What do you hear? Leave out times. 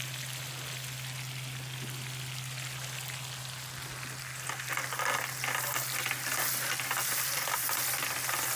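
Croaker fillets frying in garlic butter in a pan on a portable butane stove, a steady sizzle.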